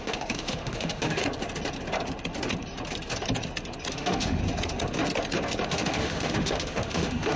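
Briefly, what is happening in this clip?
Hail and heavy rain pelting the pavement and the car, a dense, steady clatter of hailstone hits over the hiss of rain, heard through a partly open car window.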